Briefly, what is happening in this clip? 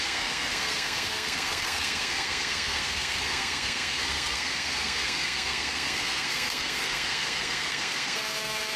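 Boeing 747-8 cabin noise during the landing rollout: a steady rush of engines and airflow over a low rumble from the runway.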